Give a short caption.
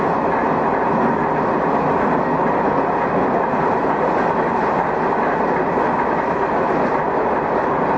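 Shin-Keisei car 252, a nose-suspended-drive electric train, running steadily at speed, heard from the cab: the drone of its traction motors and gears mixed with the noise of its wheels on the rails.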